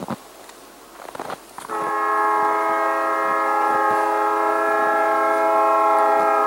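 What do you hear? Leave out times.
A locomotive's Nathan P3 air horn blaring for a grade crossing.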